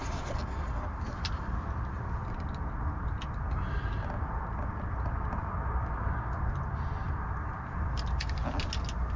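Handling noise on a handheld camera: a steady low rumble with scattered light clicks and scrapes, several of them bunched together near the end.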